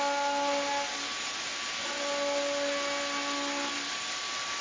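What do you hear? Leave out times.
Rotary grinding tool spinning a pointed carbide bit, grinding a V-groove across a crack in a plastic headlight tab. It gives a steady whine that breaks off briefly a few times and starts again.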